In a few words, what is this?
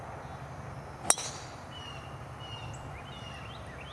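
golf club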